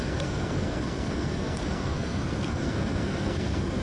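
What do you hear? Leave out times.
Instant noodles being slurped and eaten, with a few short sharp slurps or utensil clicks now and then, over a loud steady low rumble that runs throughout.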